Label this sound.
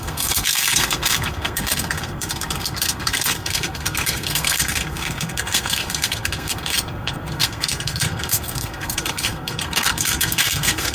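wrapper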